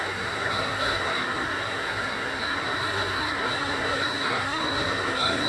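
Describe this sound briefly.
Steady road and engine noise of a car driving at freeway speed.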